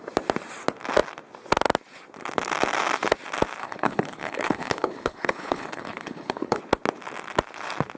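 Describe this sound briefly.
Linked firework batteries (cakes) firing at close range.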